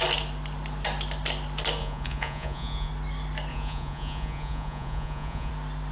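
Metal clinks of a steel ratchet and stud-driving socket being handled: a quick cluster of clicks at the start, then a few single lighter clicks over the next couple of seconds, over a steady low hum.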